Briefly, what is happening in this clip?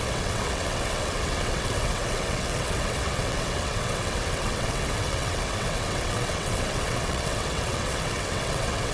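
Steady hiss with a low rumble underneath, unchanging throughout; no voices or ball strikes stand out.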